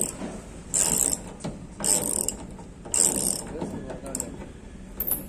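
Hand-tool work in repeated rasping strokes, about one a second, each stroke a short scraping hiss.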